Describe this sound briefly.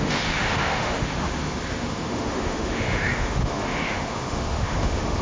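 Waterfowl calling across the loch.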